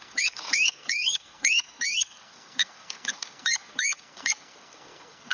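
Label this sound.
animal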